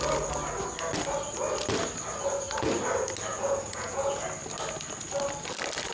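Handling sounds from a zippered fabric case being opened over plastic-wrapped toys: soft rustling with a few sharp knocks, the clearest about one to three seconds in.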